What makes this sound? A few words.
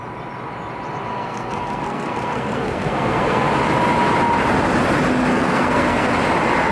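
train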